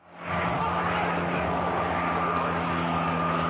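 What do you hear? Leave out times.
Piston engines and propellers of two Auster light aircraft, an AOP.6 and a T7, flying past overhead in a steady drone.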